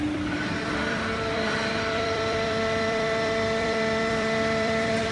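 Fully automatic horizontal hydraulic baling press running: a steady mechanical noise with several steady whining tones, which gets louder about half a second in.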